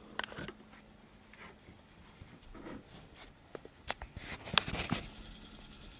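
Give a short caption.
Eberspacher D2 diesel heater running just after it has fired up, following a workaround for its no-start fault.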